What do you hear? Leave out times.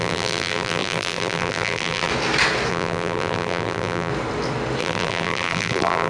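Hand-washing dishes at a sink: plastic containers and dishes knocking and clattering as they are handled and scrubbed with a soapy sponge.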